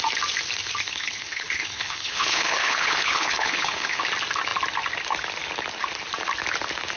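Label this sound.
frying onion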